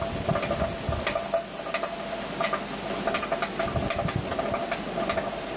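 Coal forge fire burning hard under an air blast, crackling with many irregular sharp pops and snaps as sparks fly, over a steady whine.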